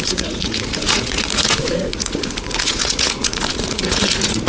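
Foil wrapper of an Upper Deck Series Two hockey card pack crinkling and tearing as it is ripped open and the cards are pulled out, in a quick run of irregular crackles.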